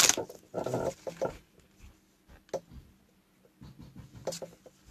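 A trading-card pack wrapper being torn open, with a loud crinkle at the start and more rustling about a second in. This is followed by soft clicks and rustles of cards being slid and flipped in the hand.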